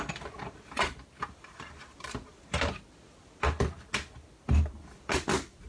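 A 3D embossing folder sandwiched between plates being run through a manual cutting and embossing machine, then handled: a string of sharp, irregular clicks and knocks, with a heavier thump past the middle.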